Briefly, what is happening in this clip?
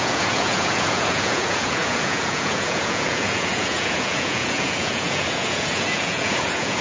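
Water pouring over a low weir and churning into the foaming pool below, a steady rush.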